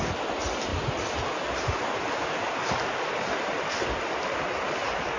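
Shallow, rocky river running over stones in rapids: a steady, even rush of water.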